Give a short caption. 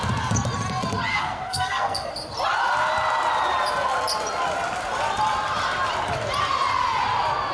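Basketball game sounds on a hardwood gym court: a ball being dribbled and sneakers squeaking as players move, with voices calling out throughout.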